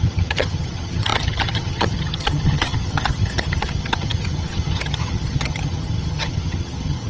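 Scattered sharp clicks and crackles, crowded together in the first half and few after that, over a steady low rumble of wind on the microphone.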